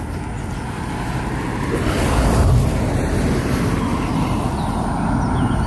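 A car passing on the road, its tyre and engine noise swelling to its loudest about two and a half seconds in and then easing, over a steady low rumble of traffic and wind.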